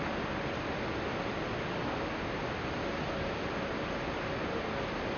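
Steady, even hiss of background room noise, with a faint steady hum underneath and no distinct events.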